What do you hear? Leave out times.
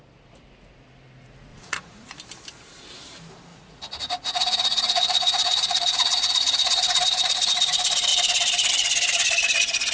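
Electric power tool motor running in two bursts with a steady whine.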